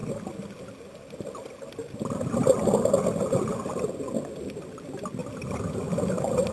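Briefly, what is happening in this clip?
Scuba diver's regulator breathing underwater.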